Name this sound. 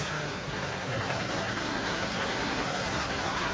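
tractor engine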